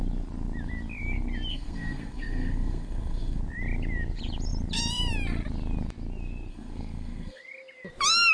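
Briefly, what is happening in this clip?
A kitten purring.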